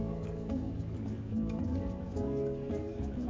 An unknown girl busker on the High Street, a popular spot for street artists. MixPre 6 II 2 x Sennheiser MKH 8020s + Rode NTG3
West Midlands, England, United Kingdom, 2 August 2019